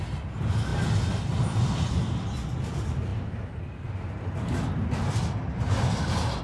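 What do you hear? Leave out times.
Freight train rolling past: a steady low rumble of the cars on the rails, with a few brief high-pitched squeals from the wheels.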